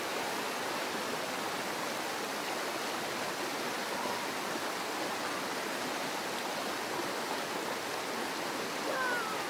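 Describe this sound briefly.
Mountain creek water rushing steadily: a constant, even hiss of flowing water.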